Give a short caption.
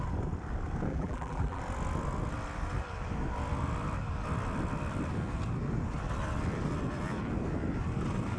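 Kawasaki KX250 motocross bike's engine being ridden hard around a dirt track, its pitch rising and falling with throttle and gear changes, under heavy wind noise on the bike-mounted camera's microphone.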